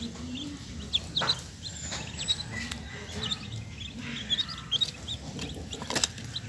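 Newborn ducklings peeping: many short, high chirps scattered throughout, with a few sharp knocks in between.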